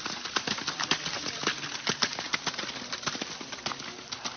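Hooves of several ridden ponies trotting on wet, muddy arena footing: a quick, uneven stream of hoofbeats that splash and slap as they strike.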